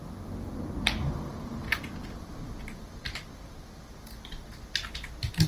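Typing on a computer keyboard: a few separate keystrokes, then a quicker run of keys near the end.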